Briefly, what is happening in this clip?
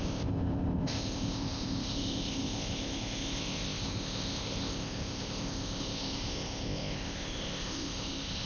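Gravity-feed paint spray gun hissing as it atomises paint with compressed air, the hiss swelling and easing with each pass.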